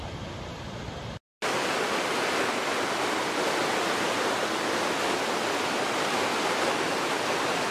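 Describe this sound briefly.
Waterfalls rushing.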